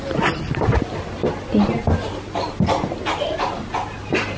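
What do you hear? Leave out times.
Irregular soft thumps and knocks of someone walking with a handheld camera, with faint voices in the background.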